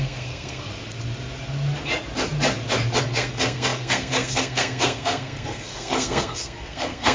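Rapid back-and-forth scratching strokes on a small piece of balsa wood, about five a second, in two runs from about two seconds in, over a faint low hum.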